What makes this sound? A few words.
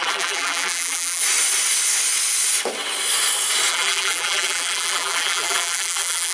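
cutting torch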